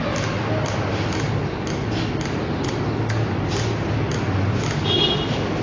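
Trigger mechanism of an automatic solder-feed soldering iron clicking about twice a second, a dozen or so sharp clicks, as it pushes solder wire onto the end of a lithium-ion cell. A brief high squeak about five seconds in, over a steady low hum.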